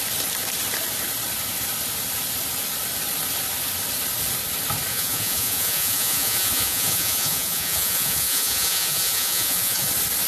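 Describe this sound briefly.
Pork belly pieces cooking in a pot with a soft, even sizzle, broken by a couple of sharp clicks.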